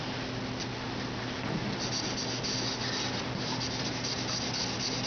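Graphite pencil scratching on paper in quick repeated shading strokes, several a second, picking up about two seconds in.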